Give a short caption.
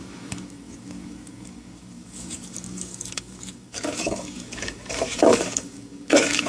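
Frilled dragon chewing a cricket: scattered faint crunching clicks.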